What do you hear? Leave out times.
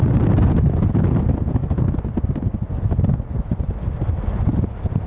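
Road and engine noise heard from inside a moving car, with wind buffeting the microphone.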